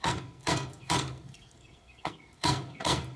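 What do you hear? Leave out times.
Blacksmith's hand hammer striking red-hot square steel bar on an anvil, drawing it to a taper for an octopus tentacle.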